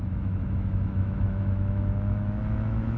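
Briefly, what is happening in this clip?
Mazda RX-8's naturally aspirated two-rotor rotary engine and exhaust running at around 4,000 rpm, its note rising and falling with the throttle and breaking off briefly a few times before picking up again. Steady tyre and road noise runs underneath.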